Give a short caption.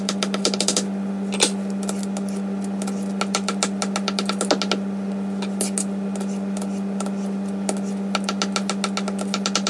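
Kitchen knife chopping boiled eggs on a plastic cutting board: runs of quick taps, pausing and resuming several times, with a few single harder knocks.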